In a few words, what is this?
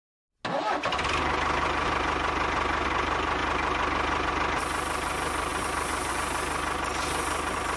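engine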